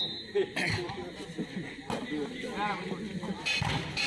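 Volleyball struck by players' hands during a rally: three sharp hits, about a second in, about two seconds in, and near the end, when the ball is spiked at the net. Voices of players and spectators go on underneath.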